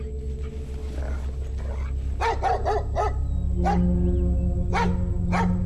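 A dog barking: a quick run of four barks about two seconds in, then single barks roughly a second apart, over a low sustained drone of film score.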